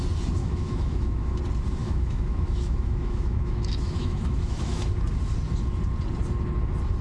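Interior noise of an Italo AGV (ETR 575) high-speed train running in a tunnel: a steady low rumble with a constant hum over it.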